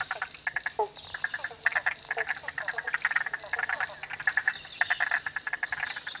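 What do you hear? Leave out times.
A chorus of frogs calling together in a dense, rapid pulsed trill that never stops.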